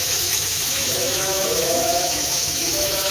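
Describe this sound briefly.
Breaded chicken leg pieces deep-frying in hot oil in a pan: a steady sizzle and bubbling of the oil. A fainter voice-like sound runs behind it.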